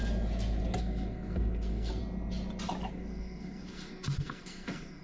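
Light clicks and knocks of a plastic jug and plastic cup being handled on a kitchen counter, the loudest few close together about four seconds in, over a steady low hum.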